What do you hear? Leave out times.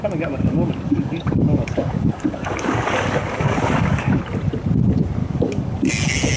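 River water splashing as a hooked salmon thrashes at the surface close to a wading angler.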